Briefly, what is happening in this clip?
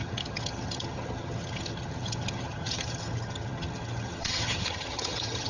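Pruning shears cutting through a woody stem to sever a rooted air layer from the parent plant: scattered small clicks as the blades work into the wood.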